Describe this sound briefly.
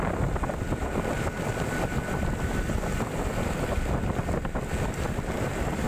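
Steady wind rush on the microphone of a moving Honda motorcycle, over the sound of the bike running on a rain-soaked road. A faint thin whine comes and goes.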